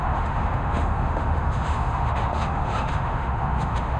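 Steady low rumble of wind and handling on the microphone, with a couple of faint, short high squeaks about three seconds in.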